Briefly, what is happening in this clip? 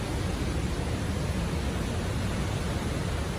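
Trümmelbach glacier waterfall, meltwater rushing through a narrow rock gorge inside the mountain: a loud, steady rush of water, heaviest in the low end.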